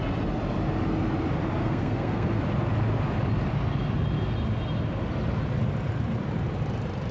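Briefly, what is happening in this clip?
A motor engine running steadily under a dense rush of road or wind noise.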